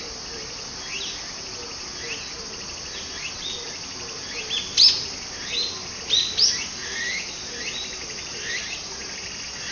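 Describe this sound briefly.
Cicadas droning steadily in chorus, with many short rising bird chirps scattered over them.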